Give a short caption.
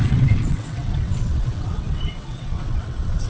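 Maruti Suzuki WagonR car driving down a hill road: a steady low rumble of engine and tyre noise.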